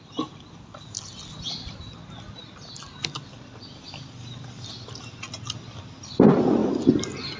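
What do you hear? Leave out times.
Close chewing and small wet mouth clicks of a person eating, scattered irregularly.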